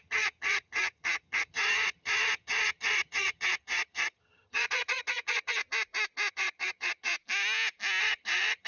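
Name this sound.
duck call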